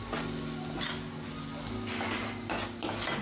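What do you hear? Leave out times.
A spatula stirring and scraping onion-tomato masala frying in a black kadhai, with a soft sizzle and repeated clinks and scrapes against the pan.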